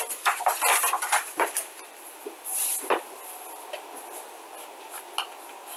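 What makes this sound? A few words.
paper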